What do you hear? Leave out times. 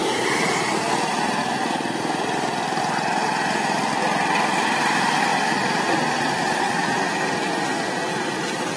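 Steady hum of a motor vehicle engine running nearby.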